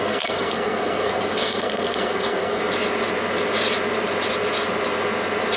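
Steady low room hum, with one sharp click about half a second in and a few faint ticks scattered through.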